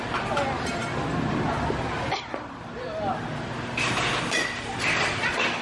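Baseball batting cage: three sharp knocks of balls being struck or hitting the cage, the last and loudest about a second and a half after the first, amid voices and over a steady low hum.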